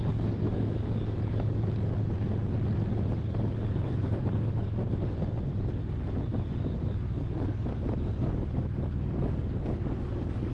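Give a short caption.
Harley-Davidson Road Glide's V-twin engine running at a steady cruise, with wind rushing over the microphone.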